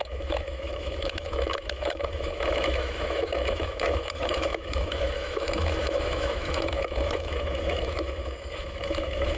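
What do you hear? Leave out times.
Mountain bike descending a rough dirt singletrack, heard from the handlebars: a steady rush of wind and tyre noise with frequent knocks and rattles as the bike bounces over bumps.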